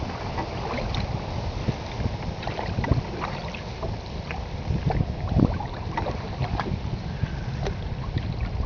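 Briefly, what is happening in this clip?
Open canoe moving on a fast-flowing river: water washing along the hull and paddle strokes, with wind buffeting the microphone and a few sharp knocks.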